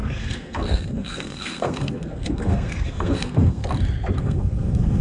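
Fishing reel clicking as line is wound in against a hooked fish, over a steady wash of sea and wind on the boat. One louder knock comes a little past halfway.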